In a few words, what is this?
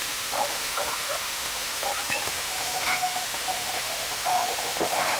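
radio static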